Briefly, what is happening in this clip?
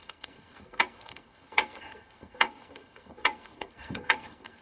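Badland 3-ton dual-piston off-road floor jack being pumped by its long handle to lift a pickup by the frame.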